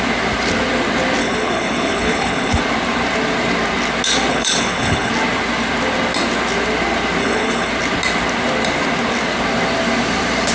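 Metal spoon and fork clinking and scraping against a plate while eating: a few sharp clinks, the loudest two close together about four seconds in.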